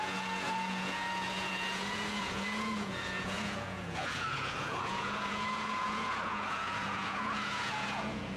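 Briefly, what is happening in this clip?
Toyota HiAce rally van driven flat out on a tarmac stage: the engine revs up and drops back again and again through gear changes, while the tyres squeal and skid as the van slides through tight turns.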